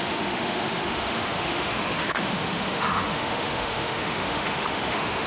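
Outdoor ambience: a steady hiss with a few faint, short bird chirps and small ticks, and one sharp click about two and a half seconds in.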